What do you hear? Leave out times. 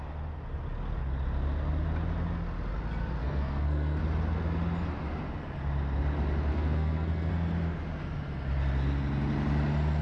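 Heavy Class 8 diesel trucks passing one after another on a city road, engines and tyres rumbling over steady traffic noise.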